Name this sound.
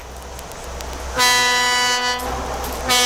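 air horn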